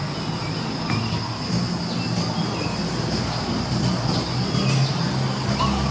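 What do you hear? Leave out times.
Outdoor insect drone, a steady high-pitched trill of crickets, with a low hum coming and going underneath and a few faint short chirps.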